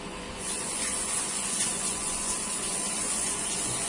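Kitchen tap turned on about half a second in, water running steadily into the sink with a bright hiss.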